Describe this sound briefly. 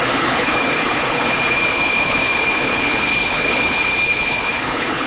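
Harrier's Rolls-Royce Pegasus turbofan heard from the cockpit as the jet takes off and climbs away low.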